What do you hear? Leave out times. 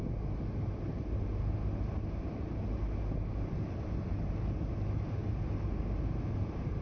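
Steady low drone of a tour boat's engine.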